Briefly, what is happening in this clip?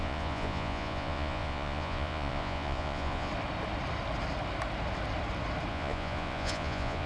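Steady low rumble of a passing river cruise motor ship, heard across the water.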